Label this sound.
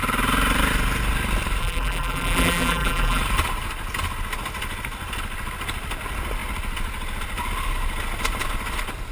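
motorcycle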